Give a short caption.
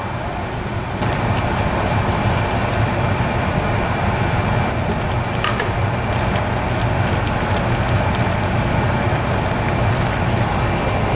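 Food sizzling in a hot pan, a steady hiss.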